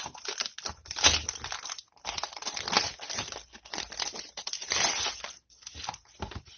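Clear plastic packaging sleeve crinkling as hands pull it open and slide a cardboard retail box out of it. The crinkling comes in irregular bursts and is loudest about a second in and again around four and a half seconds in.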